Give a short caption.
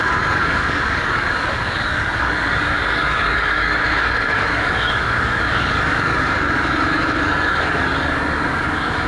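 Steady road traffic noise in a stop-and-go jam: motorcycle and car engines idling and creeping.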